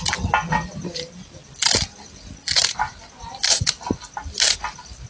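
Knife slicing through crisp green garlic stalks, a short crunchy cut about once a second.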